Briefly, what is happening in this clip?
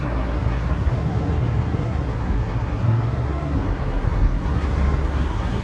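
Steady low rumble of motorway traffic on the bridge overhead, heard from underneath it.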